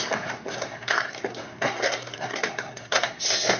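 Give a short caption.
Two seven-week-old puppies play-wrestling on a tile floor: irregular scuffling and scrabbling of paws and claws, in short bursts.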